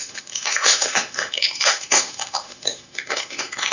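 Small plastic zip-top bags of diamond painting drills being handled: crinkling plastic and many irregular small clicks of the loose drills knocking together inside.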